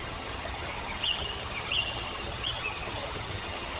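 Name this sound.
songbird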